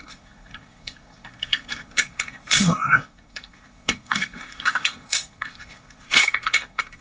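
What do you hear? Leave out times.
Scattered clicks, clacks and short rattles as a 3D-printed PLA airsoft pistol conversion housing and the pistol's slide are handled and taken apart, with a few sharp clacks standing out.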